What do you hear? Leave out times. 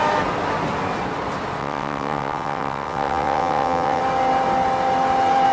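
Porsche race car's engine at full throttle, heard onboard, its note climbing steadily.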